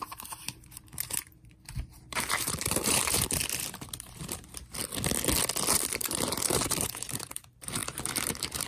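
Small plastic toy-packaging wrapper being torn open and handled, crinkling in irregular bursts. It goes quiet for about a second about one and a half seconds in, and drops out briefly near the end.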